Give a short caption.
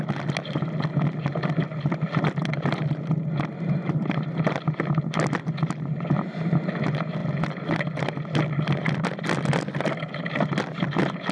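Mountain bike riding fast down a dirt singletrack, heard from a camera mounted on the bike or rider: a steady rush of tyres and air, broken by frequent irregular rattles and clacks of the chain and frame over bumps and roots.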